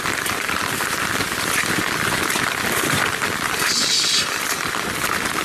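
Rain pattering on an umbrella, a steady crackly patter of drops, with a brief louder hiss about four seconds in.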